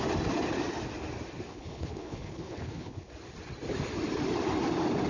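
Sea waves breaking and washing up a sandy shore. The surf swells at the start, eases off near the middle, then swells again as the next wave comes in.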